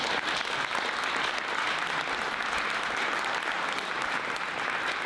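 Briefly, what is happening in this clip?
Audience applauding: many people clapping together, starting suddenly and keeping up an even, dense clatter of claps.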